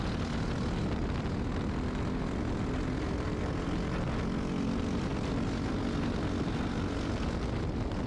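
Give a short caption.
Tillotson 212 single-cylinder four-stroke kart engine running at racing speed, its pitch rising and falling as it slows for corners and accelerates out, over rushing wind noise.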